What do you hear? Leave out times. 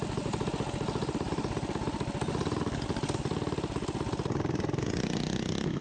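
Mini bike's small engine running steadily under way, heard from on the riding bike.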